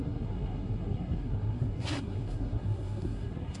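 Steady low road and engine rumble inside a moving vehicle's cabin, with a brief hiss about halfway through.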